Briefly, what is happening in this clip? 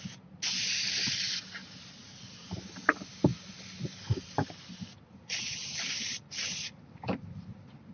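Preval aerosol spray gun spraying leather dye in four short hissing bursts.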